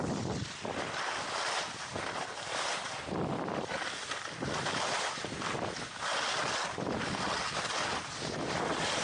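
Wind buffeting the microphone, a loud rushing noise that swells and fades in repeated surges about every second and a half.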